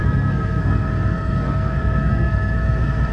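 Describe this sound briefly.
Helicopter noise.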